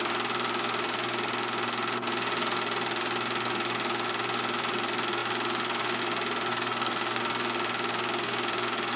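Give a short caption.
A film projector running: a steady mechanical hum over an even hiss.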